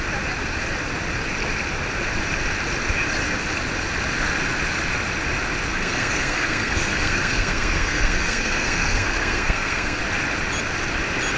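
Fast river water rushing around an inflatable whitewater raft, a steady wash of noise with no break.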